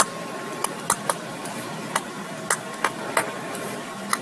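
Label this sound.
stylus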